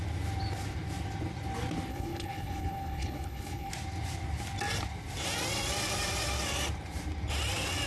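Cordless drill-driver spinning up and running in two short bursts of about a second and a half each, driving a screw into the automatic fuel cap's mounting bracket. A sharp click comes just before the first burst.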